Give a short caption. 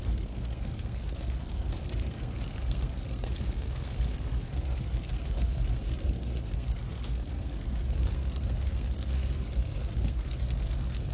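Heavy rain on the car and the wet road, heard inside a moving car's cabin over a steady low rumble of tyres and engine.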